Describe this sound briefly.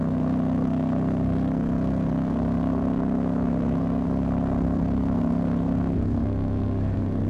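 Triumph Scrambler 1200 XC's 1200 cc parallel-twin engine heard from the rider's seat.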